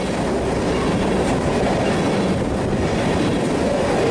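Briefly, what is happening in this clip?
A freight train of tank cars passes close by at speed.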